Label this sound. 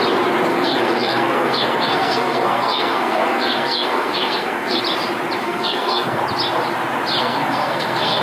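bird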